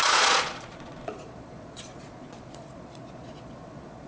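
Smooth pebbles pouring out of a plastic cup and clattering onto each other and into an aluminium baking pan, stopping abruptly under a second in. A few faint clicks follow.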